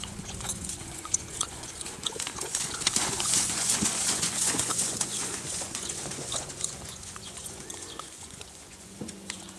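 A horse trotting on a soft dirt arena: a run of muffled hoofbeats in the sand, louder as the horse passes close about three to five seconds in.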